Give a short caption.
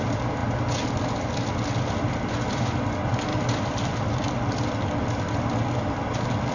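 Steady whooshing of a kitchen range-hood fan, with light irregular crackling from liquid cooking in a wok.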